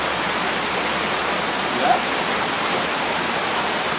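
Steady rushing of a mountain creek flowing over rocks, an even, unbroken wash of water noise. A single brief note sounds once about two seconds in.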